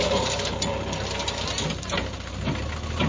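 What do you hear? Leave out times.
Diesel engines of a backhoe loader and a Mahindra 275 tractor running.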